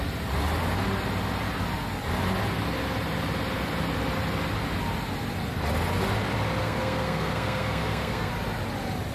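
Volvo F12 400 truck's straight-six diesel engine running near idle, swelling in level briefly a few times.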